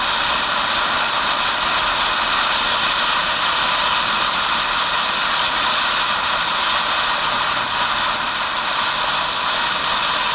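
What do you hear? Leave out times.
Wind rushing over the microphone with a motorcycle engine running at steady cruising speed, heard from the moving bike.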